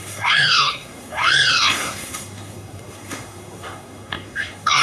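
Rose-ringed parakeet calling: two rising-then-falling calls about a second apart, then a couple of short chirps and another call near the end.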